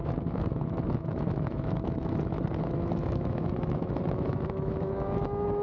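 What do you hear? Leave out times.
Yamaha R6 inline-four sport-bike engine running under sustained throttle, its engine note holding a fairly steady pitch that sags and climbs slowly.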